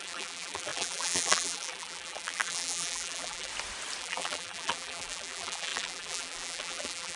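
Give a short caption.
Lakeshore ambience: a steady hiss of small waves lapping on a rocky shore, with scattered light clicks and a few short hissing bursts.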